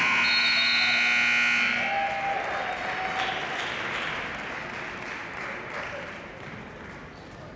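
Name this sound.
scoreboard buzzer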